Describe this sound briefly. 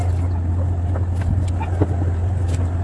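Particleboard cabinet panels being handled during assembly.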